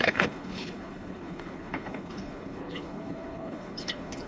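Thin plastic water bottle crackling and clicking as it is handled and opened, in short bursts near the start and again near the end.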